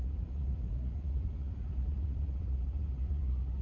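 Low, steady rumble of a vehicle driving slowly, heard through an open side window, with wind and road noise fluttering on the microphone.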